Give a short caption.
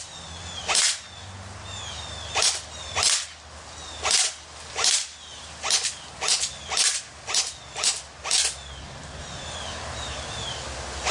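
Airsoft G36 rifle fired on semi-automatic.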